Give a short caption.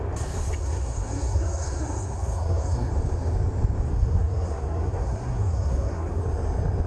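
SRT GEA-class GE diesel-electric locomotive 4530 pulling a passenger train away from the station, its engine working under load with a steady low rumble.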